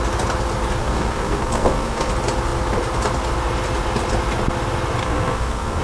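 Scattered faint ticks and small clicks of tweezers and a soldering iron working on a circuit board, with one sharper tap about four and a half seconds in, over a steady low hum.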